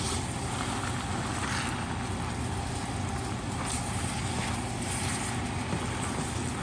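Stir-fry of shrimp, beef and vegetables cooking in a hot wok while a spatula stirs and tosses it, with a few light scrapes against the pan over a steady low hum.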